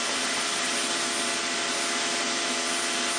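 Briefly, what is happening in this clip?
A table-mounted router running at steady speed as the bit cuts a profile along the edges of door rails and stiles, a constant motor whine under a rough wood-cutting noise.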